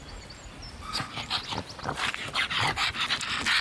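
A pug sniffing and snuffling at the ground right by the microphone: a quick, irregular run of short breathy puffs that starts about a second in.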